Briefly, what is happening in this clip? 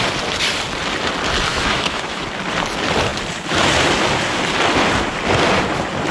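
Wet plastic tarp rustling and crinkling as it is handled and pulled back off a stack of lumber.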